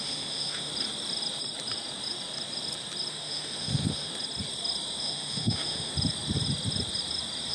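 Steady chorus of crickets and other insects trilling in several high continuous tones, one of them pulsing. A few brief low gusts of wind hit the microphone about four and six seconds in.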